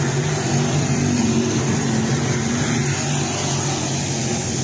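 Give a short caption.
A field of dirt late model race cars running laps together, their V8 engines loud and steady as they circle the track.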